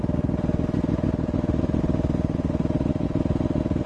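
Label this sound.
motorcycle engine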